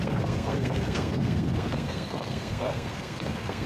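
Wind buffeting the microphone as a low, uneven rumble, with indistinct voices mixed in.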